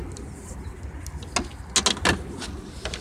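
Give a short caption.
Scattered sharp clicks and knocks of a garden fountain being handled and tipped onto its side.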